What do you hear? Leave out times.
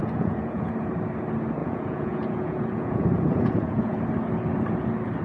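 Street traffic.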